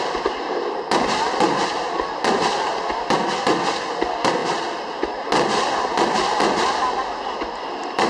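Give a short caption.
Star mine fireworks barrage.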